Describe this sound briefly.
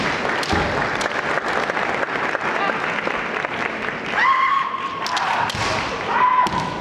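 Kendo fencers' kiai.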